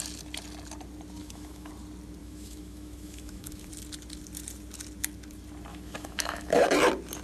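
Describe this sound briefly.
Scattered scrapes, rubs and crunches of hands handling a silicone zip coin purse.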